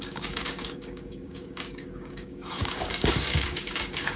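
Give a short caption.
Pages of a large picture book being turned by hand: paper rustling and flapping.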